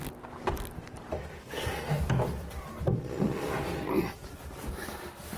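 A large wooden cabinet being carried up a staircase: irregular knocks and scraping of the wood against the stairs and banister, with a few sharp knocks in the first second and a half.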